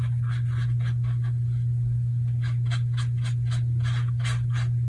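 A paintbrush stroking back and forth across paper, blending two wet colours together. It is a quick run of soft brushing strokes, about four a second, that grow louder about halfway through, over a steady low hum.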